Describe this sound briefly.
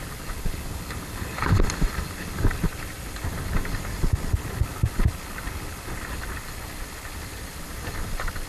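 Mountain bike rattling and clunking as it rides fast over a rough dirt trail: irregular sharp knocks from the bike jolting over bumps, over a low rumble of tyres on dirt.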